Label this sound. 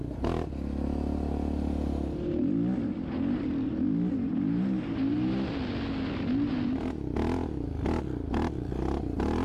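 ATV engine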